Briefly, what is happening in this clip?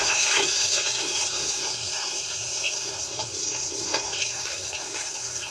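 Hot oil sizzling in a frying pan around pieces of fried hilsa fish.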